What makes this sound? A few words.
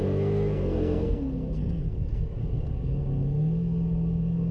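car engine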